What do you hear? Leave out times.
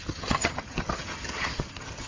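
Steel shovel scraping into dry stony soil and tossing earth and stones onto a pile, a continual run of scrapes with gravel rattling and clinking.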